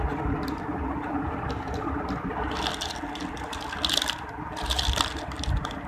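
Clear plastic zip-lock bags crinkling as they are handled, in three short bursts with a few small clicks, over a faint steady background noise.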